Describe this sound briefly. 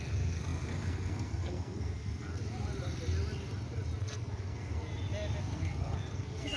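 Busy street-market background: a steady low rumble of road noise.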